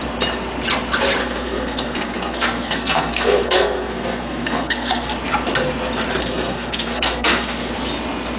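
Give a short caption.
An African grey parrot tapping and knocking a spoon: light, irregular clicks.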